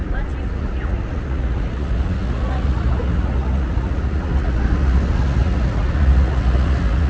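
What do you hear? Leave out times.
Steady city road traffic: a continuous low rumble of cars and buses going by.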